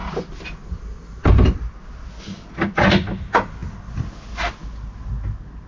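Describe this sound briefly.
Motorhome cupboard doors.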